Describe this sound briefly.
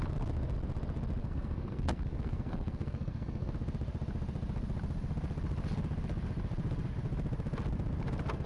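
Motor scooter under way, its engine running steadily under a loud, constant rumble of wind on the microphone.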